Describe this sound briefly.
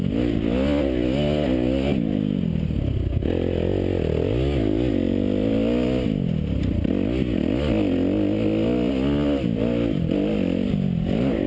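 Motocross bike engine heard from a rear-mounted camera, revving up and dropping back over and over as the rider accelerates, shifts and rolls off around the track. The sound is muffled, with little above the low and middle range.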